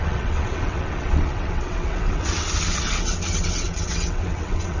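Steady low rumble of a train coach in motion, heard from inside the toilet compartment. About two and a half seconds in, a loud hissing rush sets in and lasts about two seconds.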